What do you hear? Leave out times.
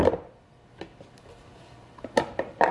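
The heavy cast-iron compressor of a General Electric ball-top refrigerator being shifted and set down on a wooden workbench: a series of separate knocks and thumps of the metal housing against the wood.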